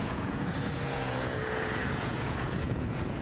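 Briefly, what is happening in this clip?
Boeing 747-400's four jet engines at takeoff power, a steady loud noise as the airliner rolls away and climbs out, with wind buffeting the microphone.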